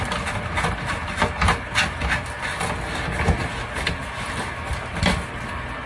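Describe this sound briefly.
Hands threading a locknut onto a cable gland in the wall of a plastic electrical enclosure.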